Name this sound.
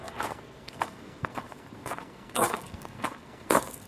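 footsteps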